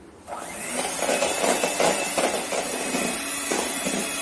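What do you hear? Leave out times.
Electric hand mixer beating non-dairy whipping cream to soft peaks in a plastic bowl.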